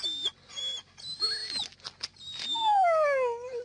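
Dog whining to be let in: a few short high-pitched whines, then about three seconds in a long, loudest whine sliding down in pitch.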